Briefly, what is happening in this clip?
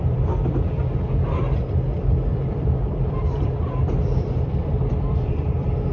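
A vehicle's engine running steadily with a constant low rumble and an unchanging hum.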